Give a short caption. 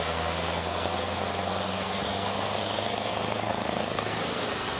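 Scania R-series truck with a trailer approaching and accelerating, its engine note dropping and building again in steps through gear changes.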